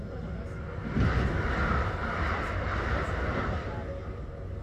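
An oncoming Kintetsu train passing close by on the adjacent track: a sudden rush of air and rumble about a second in that fades over about three seconds. Beneath it runs the steady running noise of the train the sound is heard from.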